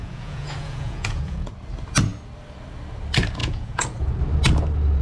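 Sharp cracks and taps, one roughly every half second to second, of boiled mud crab shell being broken open and handled on a plastic cutting board. A low rumble builds underneath from about three and a half seconds in.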